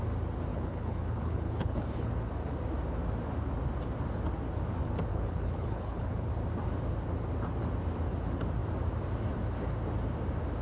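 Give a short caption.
Steady road noise inside a moving car's cabin: a low engine and drivetrain hum under a constant rush of tyre noise.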